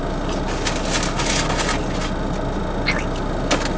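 Steady hum inside a car cabin, with short rustles and clicks of eating from a foam takeout box. A sharp click right at the start.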